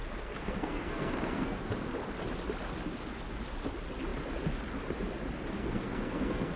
Sunrise on the beach, april 10th 2009, Taavi Tulev